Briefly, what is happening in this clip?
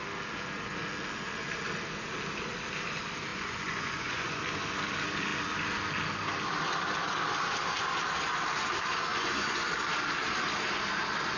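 H0-scale model trams running along the layout track: a steady whirring hiss of small motors and wheels on rail.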